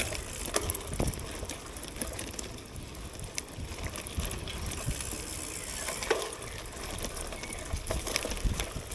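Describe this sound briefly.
CUBE Cross Race gravel bike being ridden over rough ground: a steady low tyre rumble and wind buffeting the action camera's microphone, with scattered clicks and rattles from the bike over bumps.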